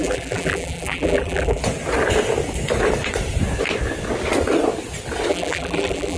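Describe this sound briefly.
Raw cashew nuts burning in their shells in a perforated metal pan over a wood fire: the shells have caught fire, which is the stage when they must be stirred. The flames rush steadily.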